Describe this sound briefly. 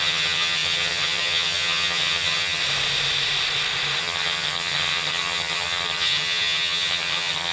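Airflow rushing over a wing-mounted camera on an ASK 21 glider in flight, a steady loud roar with a thin high whistle running through it. The glider has no engine, so the sound is wind, not a motor.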